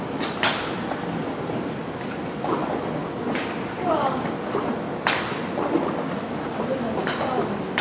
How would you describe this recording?
Screen Golf Center, Banpo-dong, numerous practitioners hitting golf, 반포동 스크린 골프 연습장, 골프공 치는 소리